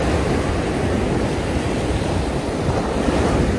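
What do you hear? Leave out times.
Small sea waves breaking and washing up a sandy beach.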